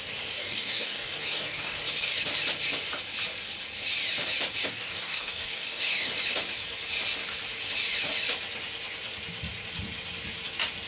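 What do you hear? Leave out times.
K'nex roller coaster lift running under motor power: a steady motor hum, with plastic gears and pieces clattering and ratcheting.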